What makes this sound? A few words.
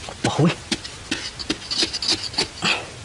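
digging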